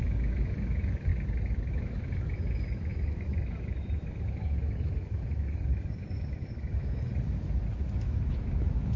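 Outdoor street ambience: a steady low rumble with no distinct events, and a faint high hum that fades out about four seconds in.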